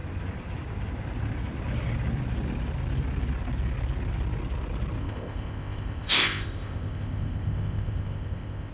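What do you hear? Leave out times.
Street traffic: a heavy vehicle's engine rumbles, building gradually.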